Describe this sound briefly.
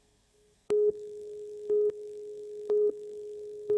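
Broadcast tape countdown tone.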